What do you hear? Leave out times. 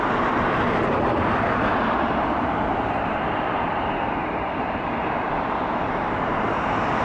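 Steady, even rumble of distant motor traffic, with no single sound standing out.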